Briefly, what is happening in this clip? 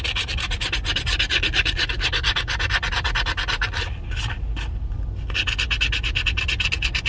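A lottery scratch-off ticket being scratched: rapid, rasping scrapes that scrub off the latex coating in long runs, broken by a few short pauses. A steady low rumble sits underneath.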